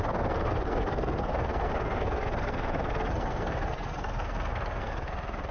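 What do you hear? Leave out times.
Steady rushing noise of an Airbus EC120 helicopter in flight, heard from a camera on board.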